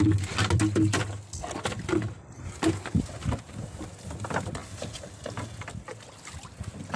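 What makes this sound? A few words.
boat hull knocks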